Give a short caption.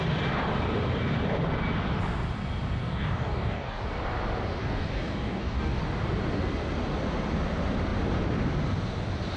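Twin-engine jet airliner at takeoff power, a steady jet roar as it rolls down the runway and climbs out.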